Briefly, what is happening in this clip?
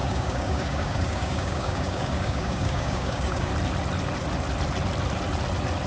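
Chicken and pineapple sauce bubbling and simmering steadily in a pan over high heat as it reduces.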